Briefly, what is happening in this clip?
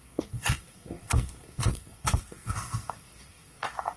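A stick poking into purple moulding sand on a plastic tray, making a string of short, irregular taps and soft crunches, about a dozen in all.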